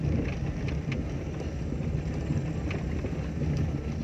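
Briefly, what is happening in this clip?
Car driving slowly over a rough dirt track, heard from inside the cabin: a steady low rumble of engine and tyres, with scattered small clicks and knocks as the wheels go over stones and ruts.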